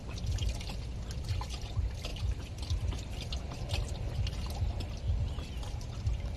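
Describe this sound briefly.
Old engine coolant draining out of a 2003 Toyota Camry's radiator drain petcock, trickling and splashing steadily, over a constant low background rumble.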